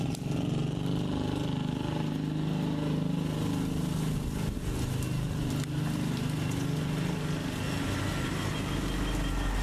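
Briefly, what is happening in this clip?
Road traffic.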